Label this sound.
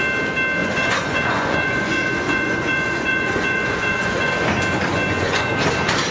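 freight train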